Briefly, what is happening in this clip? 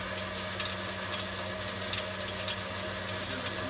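Kitchen faucet running cold water steadily into the sink and down the drain, heard from the cabinet below the sink. A steady low hum runs underneath.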